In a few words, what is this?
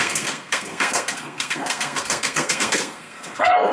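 dog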